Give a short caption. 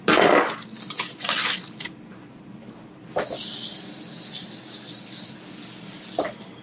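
Kitchen handling sounds: a few sharp knocks and clatters of things set down on a stone counter, and a plastic bag being handled with a crinkling rustle.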